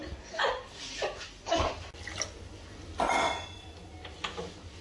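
Steel kitchen utensils clinking and knocking on a granite counter: a series of short clinks, the loudest about three seconds in with a brief metallic ring.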